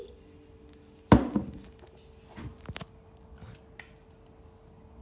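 A plastic drink bottle set down with one sharp thunk about a second in, followed by a few softer knocks and clicks as it is handled.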